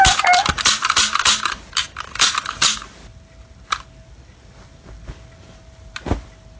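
Toy cap-gun revolver clicking as its trigger is worked: a quick run of sharp clicks, about four a second, for some three seconds, then two single clicks about three and a half and five and a half seconds in.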